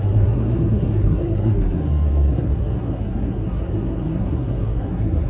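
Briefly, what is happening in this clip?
Mitsubishi Fuso Aero Star city bus heard from inside the cabin: its diesel engine and road noise run steadily.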